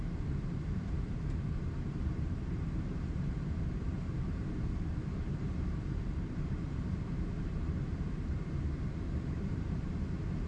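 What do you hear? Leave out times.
Steady low rumble inside the cabin of a Boeing 777-300ER as it taxis, its GE90 engines running near idle.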